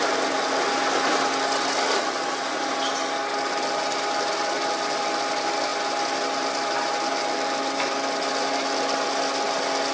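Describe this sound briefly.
Semi-automatic wood drilling machine running with a steady motor hum, its bit boring into a timber door-frame member.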